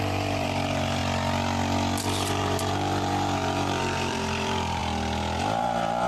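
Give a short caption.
Engine of a mud-modified Honda Fourtrax ATV running under load as it pulls through deep mud.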